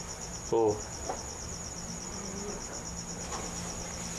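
A cricket trilling steadily: a continuous high-pitched chirring made of rapid, even pulses.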